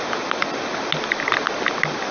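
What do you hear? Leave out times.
Scattered raindrops tapping irregularly close to the microphone: a dozen or so sharp ticks at uneven intervals over a steady soft hiss of rain.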